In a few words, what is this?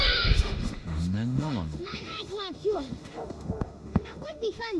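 children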